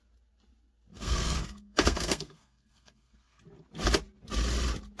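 SunStar industrial sewing machine stitching in short stop-start runs, sewing down the overlapped ends of an elastic band pressed flat. Two runs of under a second each begin about a second in, then three shorter runs follow near the end.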